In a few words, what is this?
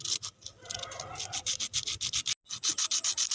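knife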